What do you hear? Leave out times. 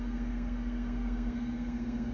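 A steady hum: one held mid-low tone with a low rumble beneath it, unchanging throughout.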